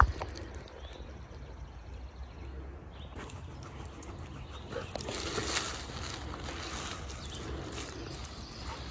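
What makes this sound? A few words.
dog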